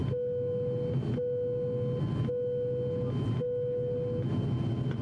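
Steady drone of the ATR42-600's twin turboprop engines, heard from inside the cabin while taxiing. Over it come four short, steady, mid-pitched beeps about a second apart, ending a little before the last second.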